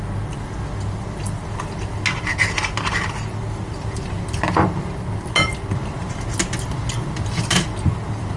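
Eating sounds at a table: chewing, with scattered small clicks and scrapes of a fork against a bowl, the sharpest a few single clicks in the second half, over a low steady hum.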